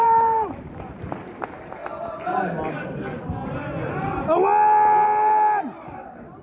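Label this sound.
crowd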